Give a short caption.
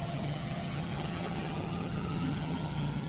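Diesel engines of two farm tractors, a Kubota L4018 and an Iseki NT450, running steadily under load while working wet paddy mud. Their pitch drifts up and down as the load changes.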